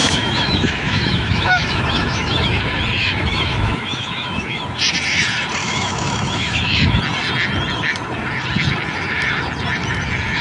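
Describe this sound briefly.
A flock of waterbirds calling continuously, many short honking calls overlapping in a dense chorus.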